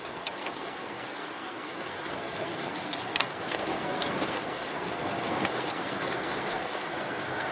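Steady hiss of typhoon rain, growing a little louder partway through, with a few sharp ticks of drops striking close by.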